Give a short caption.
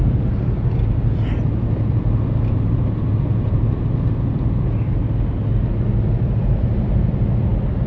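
Steady road noise inside a moving vehicle cruising on an open road: a low rumble of engine and tyres.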